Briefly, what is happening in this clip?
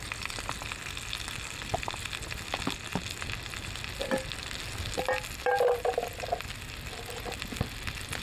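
Pannbiff meatballs sizzling in a pan over an open wood fire, with the fire crackling.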